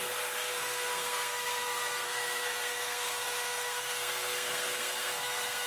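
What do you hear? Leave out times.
Homemade CNC router cutting: its spindle motor runs steadily while the bit cuts through the sheet.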